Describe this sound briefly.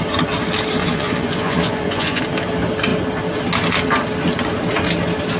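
Aluminium foil crinkling several times as it is handled over a roasting turkey, over a steady mechanical hum.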